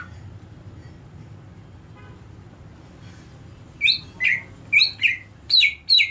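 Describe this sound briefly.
Cucak ijo (greater green leafbird) in a covered cage calling in loud, short, falling whistled notes.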